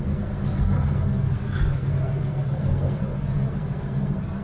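Chevrolet Opala's engine running steadily at low speed in slow traffic, heard from inside the cabin as a low, even hum.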